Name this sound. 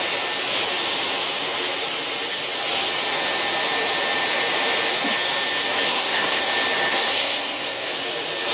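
hair dryer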